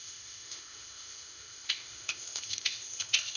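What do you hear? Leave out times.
Chicken and tomato masala sizzling gently in a metal pan.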